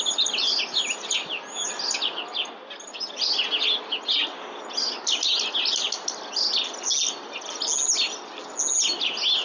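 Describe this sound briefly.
A chorus of small songbirds chirping.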